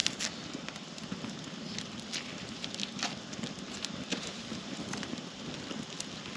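Wood campfire crackling: a steady low hiss with irregular sharp pops and snaps.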